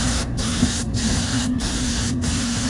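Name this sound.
spray can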